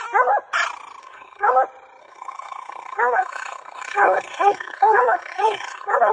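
Coonhounds barking treed: about a dozen short barks with falling pitch, coming irregularly and sometimes overlapping, the sign that they are holding a raccoon up the tree.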